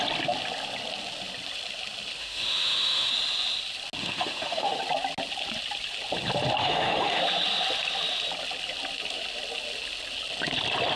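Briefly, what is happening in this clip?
Scuba diver breathing through a regulator underwater: a short hiss of inhalation.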